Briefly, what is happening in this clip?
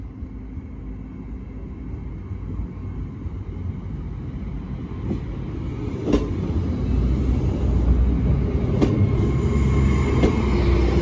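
Hitachi Intercity Express Train pulling into the station and slowing to a stop.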